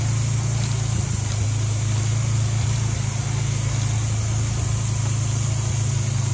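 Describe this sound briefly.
ATV engine running steadily while the vehicle is under way: a loud, even low hum with a hiss over it.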